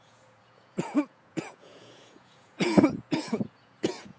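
A man coughing, a run of short coughs in several bursts, the loudest about three seconds in.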